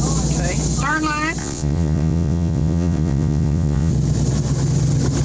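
Motorboat engine idling, then running louder from about one and a half seconds in as the boat pulls away from the dock.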